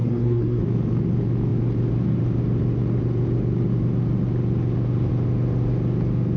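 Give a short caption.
Cruiser motorcycle engine running at steady highway speed, a constant low engine note with wind and road noise over it.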